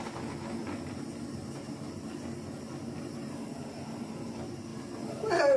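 Handheld torch flame running with a steady hiss as it is passed over wet acrylic pour paint to bring up cells.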